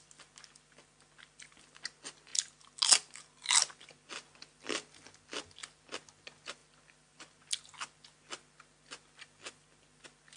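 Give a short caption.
Close-miked chewing and crunchy bites of blanched cuttlefish and crisp raw vegetables: wet mouth sounds with irregular crunches.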